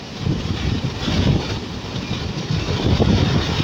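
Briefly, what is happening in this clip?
Mumbai suburban local train running at speed, heard from inside the carriage by an open window: a continuous rumble of wheels on rails that swells and dips.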